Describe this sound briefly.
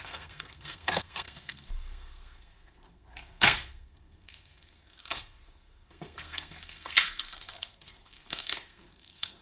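Adhesive tape being pulled off the roll and torn in a series of about a dozen short rips, with plastic sheeting crinkling as the tape is wrapped around it.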